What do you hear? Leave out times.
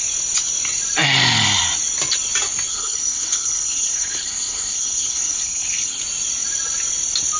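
Steady high-pitched chorus of crickets and other night insects.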